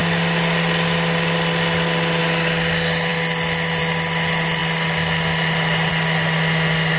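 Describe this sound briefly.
Steam-driven Tesla (bladeless disc) turbine spinning at speed: a steady whine made of several fixed tones over a loud hiss of steam.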